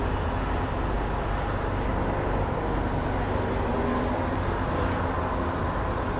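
Steady town-centre background noise with a low traffic hum, and a few short, faint, high chirps about halfway through and near the end.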